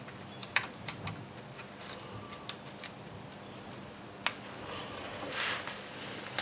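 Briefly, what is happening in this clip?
Scattered light metallic clicks and taps of a hex key and fingers on the bearing-cap bolt of a Myford ML7 lathe headstock, as the spindle bearing cap is adjusted and shimmed.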